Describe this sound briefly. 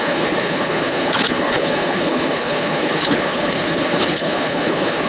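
Steady hum of shop machinery, with several sharp metal clanks as steel parts are handled on a steel welding table.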